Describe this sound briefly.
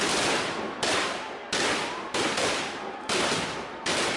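Firecrackers packed inside burning Dussehra effigies going off in a dense, rapid crackle of bangs.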